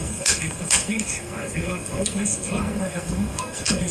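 Plastic parts of a UK Arms 8946 spring airsoft pistol being handled and fitted back together: two sharp clicks about half a second apart near the start, then a few fainter clicks and one more near the end.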